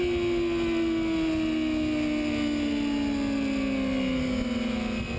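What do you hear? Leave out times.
High-revving sportbike engine heard from an onboard camera, with heavy rush of wind.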